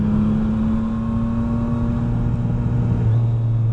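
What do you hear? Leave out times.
Yamaha MT-09 motorcycle's three-cylinder engine running at a steady pace while riding, its note holding nearly level.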